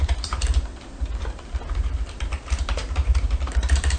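Typing on a computer keyboard: irregular runs of short key clicks, with a dull low thud under the keystrokes.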